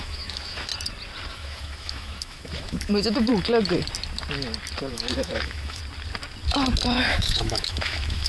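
Voices talking quietly in short phrases over a steady low rumble of wind on the microphone, with scattered small clicks from the camera being handled.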